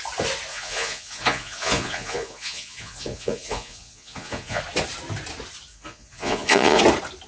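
Dishes being washed by hand at a sink fed by a hose: water splashing and dishes clinking in irregular bursts. One louder, longer burst comes about six and a half seconds in.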